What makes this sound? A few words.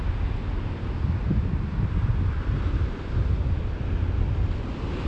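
ocean waves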